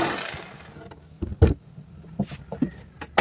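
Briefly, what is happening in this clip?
Corded electric jigsaw cutting a curve through a wooden board, a steady buzzing cut.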